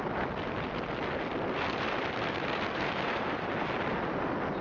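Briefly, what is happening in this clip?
Rushing airflow buffeting the camera microphone in flight under a paraglider, steady throughout.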